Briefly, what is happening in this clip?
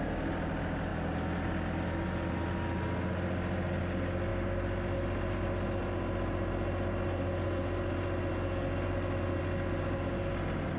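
John Deere 2038R compact tractor's three-cylinder diesel engine running steadily as its box blade pushes snow.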